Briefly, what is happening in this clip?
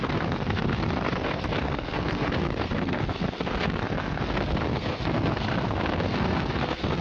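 Wind rushing over the microphone at the open window of a moving passenger train, over the train's steady running noise.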